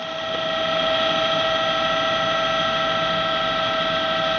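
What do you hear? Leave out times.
Turbine helicopter starting up.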